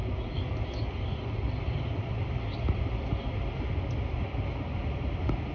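Steady low rumble heard from inside an MP14 rubber-tyred metro train as it runs, with a few faint clicks.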